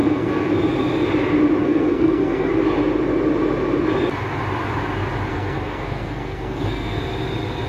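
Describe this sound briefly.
Santiago Metro train running, heard from inside the carriage: a steady rumble with a humming tone.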